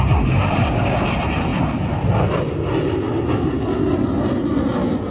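Jet aircraft flying past low overhead: a loud rushing jet noise whose pitch falls as it goes by, from about halfway through.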